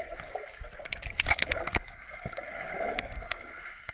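Muffled underwater pool noise picked up through a GoPro's waterproof housing: water sloshing and gurgling, with scattered sharp clicks and knocks.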